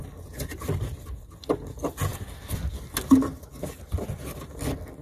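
Plastic tail-light bulb socket and its wiring on a 2007 Toyota Corolla handled with gloved hands: irregular small plastic clicks, rustles and scrapes as the socket is worked loose and pulled out past the wires. One sharper click about three seconds in.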